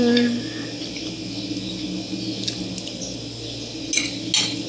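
A short voiced hum rises and holds at the start, then a metal fork clinks twice against a china plate about four seconds in.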